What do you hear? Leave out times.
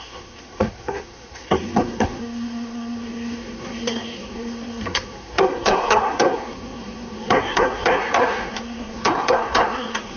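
Hammer striking a doubled 2x10 wooden header to tap it into place and square it up in a framed window opening. A few separate blows come first.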